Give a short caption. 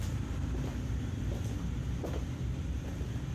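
Steady low background rumble with a few faint clicks scattered through it.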